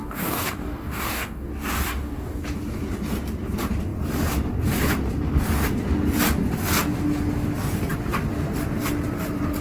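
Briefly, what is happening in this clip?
Rustling, rubbing and light clicks of hands working mosaic tile sections across a table, many short sounds in quick succession.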